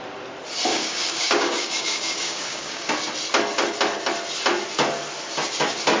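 A large metal stockpot being scrubbed by hand in a sink, rapid rough scraping strokes against the metal, starting under a second in.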